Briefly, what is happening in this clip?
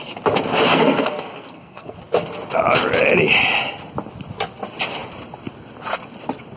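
Tyvek sail fabric crackling and rustling as the wind works it, with scattered clicks from handling and footsteps.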